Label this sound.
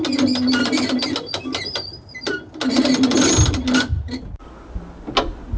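hand winch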